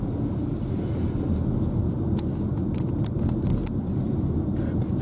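Steady low rumble of engine and tyre noise inside the cabin of a car driving slowly along a village road. A few short, light clicks come about halfway through.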